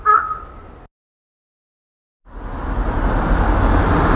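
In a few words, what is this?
crow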